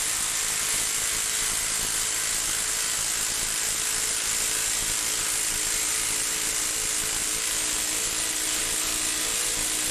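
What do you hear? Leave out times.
Two cordless impact tools, a Makita DTD172 impact driver and a Milwaukee M18 FIW2F12 impact wrench, hammering together as they drive 10 × 220 mm hex-head screws into a timber block.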